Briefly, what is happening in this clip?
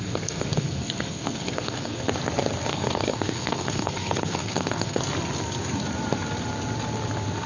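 Steady rain falling on a wet lane and vegetation, an even hiss.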